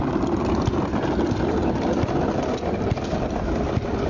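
Hard plastic wheels of a child's ride-on toy rolling over rough, cracked asphalt: a steady, loud rumble with constant rattling.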